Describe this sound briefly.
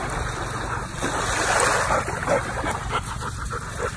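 Shallow sea water splashing and lapping around a wading Airedale terrier.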